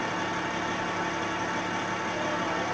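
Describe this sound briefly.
Fire engines idling at the scene: a steady engine hum with several constant whining tones, the mix of tones shifting abruptly a few times.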